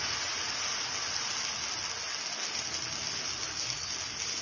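Pancake batter sizzling in hot butter on a non-stick tawa: a steady, even hiss.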